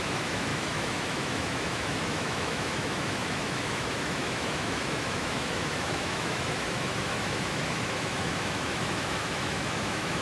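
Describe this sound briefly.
Water rushing over a small waterfall, a steady, even rush.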